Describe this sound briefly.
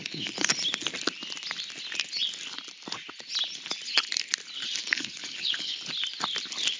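Small birds chirping and singing, mixed with a dense, continuous crackle of sharp clicks.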